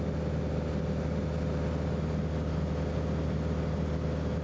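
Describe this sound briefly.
Aircraft engine and propeller droning steadily, heard from inside the cabin in flight.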